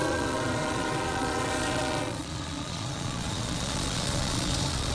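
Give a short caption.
Norfolk Southern freight train's diesel locomotives approaching with a low engine rumble, the lead unit sounding its multi-chime air horn in two long blasts, a short one and a final long one, the grade-crossing signal. After the last blast the empty ethanol tank cars roll past with steady wheel-on-rail noise.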